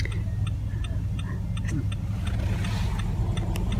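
Car turn signal ticking steadily, with evenly spaced clicks, over the low steady hum of the engine and road inside the car's cabin.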